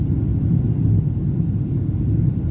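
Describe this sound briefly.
Steady low rumble of an airliner cabin climbing after takeoff: jet engine and airflow noise heard from inside the cabin.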